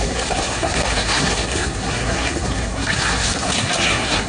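Lake water splashing and lapping around a Mekong giant catfish as it shifts in an angler's arms, a steady run of small splashes.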